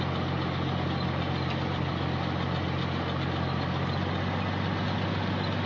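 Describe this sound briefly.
Tractor engine running steadily while pulling a potato digger through the soil, with a steady rattling from the digger over the engine note.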